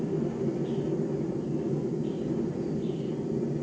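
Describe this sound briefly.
Steady low roar of a gas forge burner running.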